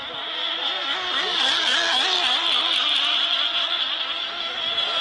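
Several radio-controlled racing hydroplane boats running their engines at high revs. Their pitches waver and overlap, and the sound grows louder as the boats come close.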